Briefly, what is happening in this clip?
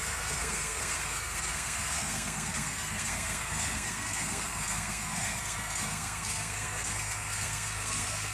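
Hino tronton truck's diesel engine idling steadily.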